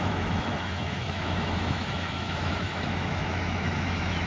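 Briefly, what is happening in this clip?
Fiat 130-90 Turbo tractor's turbocharged diesel engine running under load while driving a Claas Variant 180 round baler through hay, fading steadily as the rig moves away.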